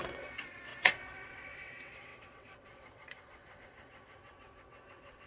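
Atlas AT-150 wobble clay trap's electric motor running just after a throw, a whine that fades away over the first couple of seconds, with a sharp click near the start and another about a second in.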